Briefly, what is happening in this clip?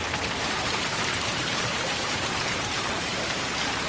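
Small fountain jets splashing steadily into a shallow decorative water channel.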